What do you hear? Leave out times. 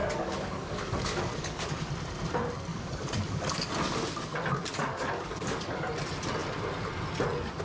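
A Brunswick bowling pinsetter running through a cycle: a steady mechanical clatter of gearbox, linkages and pins, with many knocks and clicks throughout. It is a test cycle after adjusting the gearbox stop collar (dashpot), to check that the reset lever's pin clears the collar's lip.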